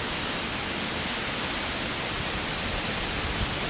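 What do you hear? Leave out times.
Bâlea waterfall's torrent rushing down steep rock slabs at close range: a loud, steady, unbroken wash of falling water.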